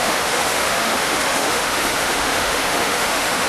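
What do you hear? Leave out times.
Heavy rain falling steadily, a dense even hiss of drops with no change in strength and no thunder.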